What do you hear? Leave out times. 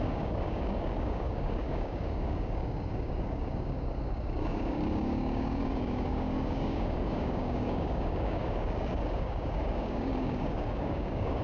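Suzuki DR350's single-cylinder four-stroke engine running as the dirt bike is ridden along a gravel road, under a steady rush of wind noise.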